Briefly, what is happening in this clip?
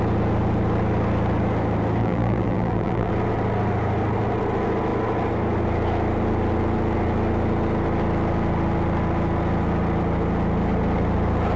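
John Deere 318 garden tractor's Onan two-cylinder air-cooled engine starting from cold after four days unused.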